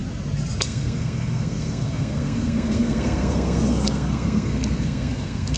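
Low rumble of road traffic, swelling to its loudest around the middle as a vehicle passes, with a few sharp ticks over it.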